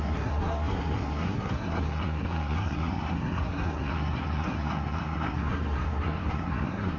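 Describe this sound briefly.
Pakistan Railways AGE-30 diesel-electric locomotive 6013 running under load as it pulls a passenger train slowly away from the platform, a steady diesel engine note.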